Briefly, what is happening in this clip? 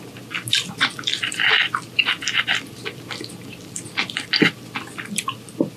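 Close-miked mouth sounds of a person chewing and eating shrimp angel-hair pasta: many short, irregular clicks.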